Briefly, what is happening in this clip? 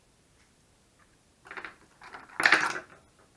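A GoPro HERO2 action camera beeping a quick run of about eight short high beeps as it is switched off.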